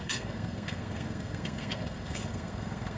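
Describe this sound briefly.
Blacksmith's hand hammer striking glowing adze-axe steel on an anvil, each blow with a short high ring.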